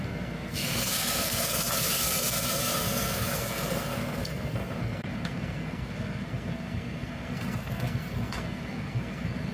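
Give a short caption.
Wooden spatula stirring and scraping roasting broken wheat and moong dal in a steel pressure cooker, with scattered light clicks.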